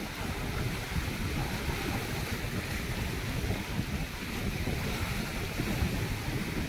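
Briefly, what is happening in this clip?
Sea waves surging and churning through a narrow channel between rocks: a steady rushing with a heavy low rumble, with wind buffeting the microphone.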